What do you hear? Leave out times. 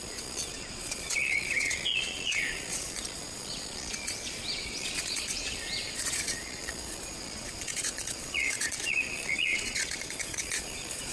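Birds chirping in short repeated trills over a steady high insect drone, with sharp clicks and scraping sounds coming and going.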